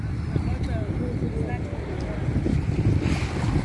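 Wind buffeting the microphone: a steady, gusty low rumble.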